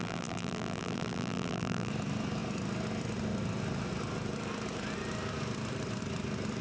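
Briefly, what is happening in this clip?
Craftsman riding lawn mower engine running steadily at a constant speed.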